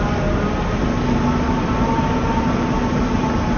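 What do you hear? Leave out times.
Electric bike motor whining steadily, its pitch slowly rising, over a constant low rumble.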